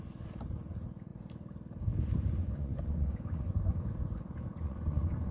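Outrigger fishing boat's small engine humming steadily, with a low rumble of wind or water that grows louder about one and a half seconds in.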